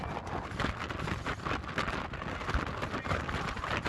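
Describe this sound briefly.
Storm-force wind buffeting a smartphone's microphone: a loud, gusty rush of noise that rises and falls constantly.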